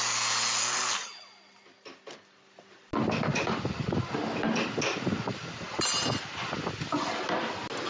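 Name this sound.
miter saw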